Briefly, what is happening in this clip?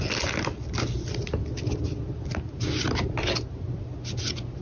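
Pokémon trading cards sliding against one another as they are flipped through one at a time by hand.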